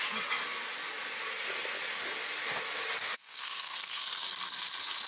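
Flour-dredged pink salmon steaks sizzling and crackling in a frying pan. The sizzle cuts out for a moment about three seconds in, then comes back a little louder.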